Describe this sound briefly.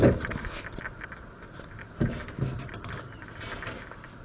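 Irregular handling and movement sounds: rustles, light knocks and scrapes on wood.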